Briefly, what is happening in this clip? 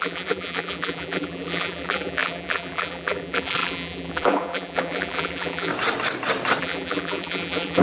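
Chef's knife mincing garlic on a wooden cutting board.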